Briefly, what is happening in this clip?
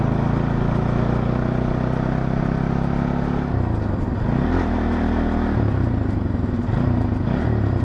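Bajaj Pulsar NS200 single-cylinder engine running under way.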